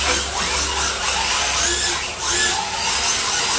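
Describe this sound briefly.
Electric motors of 1/10 scale RC drift cars whining, the pitch rising and falling again and again as the cars accelerate and ease off through the drifts, over a steady hiss.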